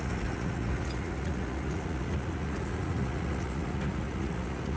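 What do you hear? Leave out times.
Steady car cabin noise while driving on a snow-covered highway: engine and road noise with a continuous low hum.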